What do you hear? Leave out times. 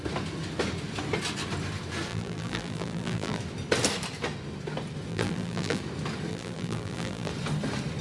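Covered hopper wagons of a freight train rolling past at close range: a steady wheel rumble with sharp clacks as the wheels cross rail joints.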